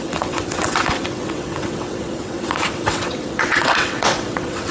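Soft rustling and light clicks of a fabric-and-leather checkbook wallet being handled and opened, in a few short clusters, over a faint steady hum.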